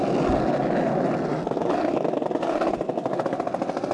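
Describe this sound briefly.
Skateboard wheels rolling over asphalt and brick paving: a steady rumble with a fast rattle running through it.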